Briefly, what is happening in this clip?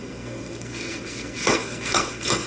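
A knife cutting a toasted-bun fish sandwich in half on a ceramic plate.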